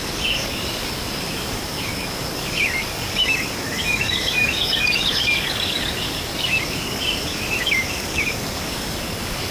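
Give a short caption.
Many small birds chirping and twittering in scattered clusters over a steady background hiss, with a faint constant high-pitched tone underneath.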